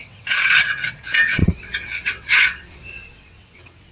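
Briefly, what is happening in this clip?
Small birds chirping and twittering on and off, over sharp, irregular clicks and snaps of vegetables being cut on a floor-standing curved kitchen blade.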